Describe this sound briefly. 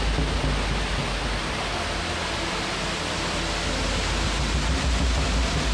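Waterfall splashing into a plunge pool.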